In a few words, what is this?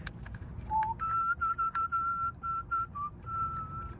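whistling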